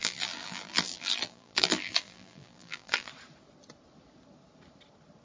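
A run of light clicks and scratching as a straight line is drawn, lasting about three and a half seconds, then quiet room tone.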